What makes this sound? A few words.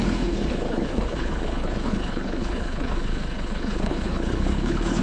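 4x4 engine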